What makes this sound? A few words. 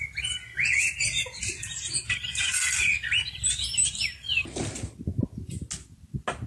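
sword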